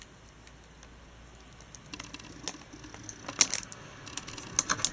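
Metal retention lever and load plate of an LGA 1155 CPU socket being forced down against heavy resistance, grinding a little with small metallic clicks and scrapes from about two seconds in. The load plate is pressing hard on the processor, which the owner suspects may be why the board fails to POST.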